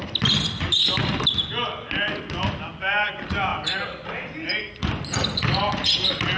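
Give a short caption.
A basketball dribbled on a hardwood gym floor, bouncing again and again in short sharp thumps, with voices in the background.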